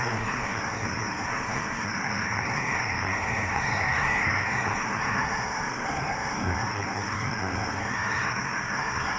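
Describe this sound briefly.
Steady low rumble of a distant Exo commuter train at the station, with a steady high-pitched hum over it.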